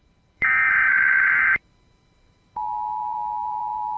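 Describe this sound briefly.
Emergency Alert System SAME data bursts: three short buzzy screeches.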